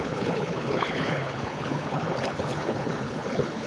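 Steady rush of flowing water in a river current, with some wind noise on the microphone.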